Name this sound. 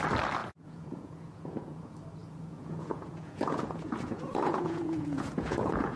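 tennis ball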